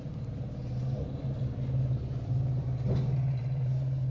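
A steady low mechanical hum runs through, with faint scratching of a marker on a whiteboard and a brief knock about three seconds in.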